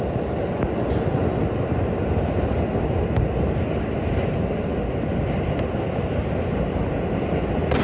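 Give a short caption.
Steady rumble of a moving train heard from inside the carriage.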